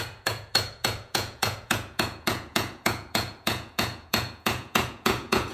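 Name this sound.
hammer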